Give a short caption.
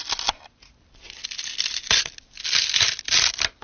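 Cured expanding construction foam being squeezed and torn apart by hand.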